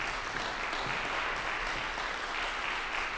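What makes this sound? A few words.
audience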